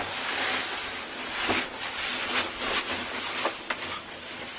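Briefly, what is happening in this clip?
Scattered soft taps and clicks of a person handling things.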